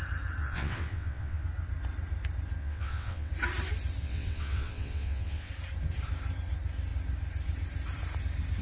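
Amtrak passenger train rolling past on steel wheels over the rails, a steady low rumble with a rushing hiss that swells and fades.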